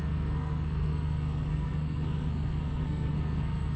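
Cummins ISX diesel engine of a 2008 Kenworth W900L semi truck running under way at a steady road speed: a constant low drone with no gear change or grind.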